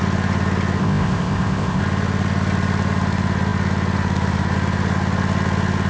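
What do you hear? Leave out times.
Tractor engine running steadily as it drives across the lawn, a constant low drone with no change in speed.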